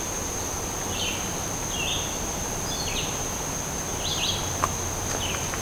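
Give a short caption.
Eastern chipmunk alarm call.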